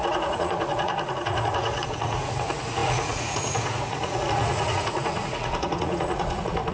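Fire jets of the Mirage's artificial volcano hissing as flames and a fireball shoot up, heaviest about two and a half to four and a half seconds in, over the show's rhythmic soundtrack.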